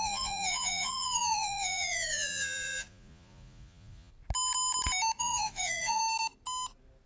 16.02.2009 14:00 billiges mcdonalds werbegeschenk / cheap mcdonalds giveaway
Berlin, Deutschland, February 2009